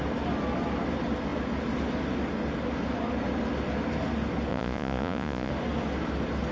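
Small oil tanker's diesel engine running steadily under way, a low rumble with a fast throb.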